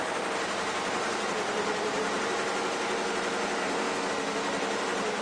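SWF computerised commercial embroidery machine running and stitching, a loud, steady mechanical chatter with a constant hum.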